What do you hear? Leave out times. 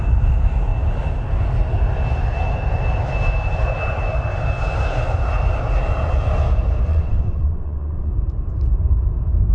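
Jet airliner taxiing, under a steady low rumble.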